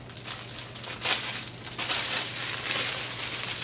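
Clear plastic packaging crinkling as a bagged hair bundle is handled, with louder crackles about a second in and again around two seconds in. A faint steady low hum sits underneath.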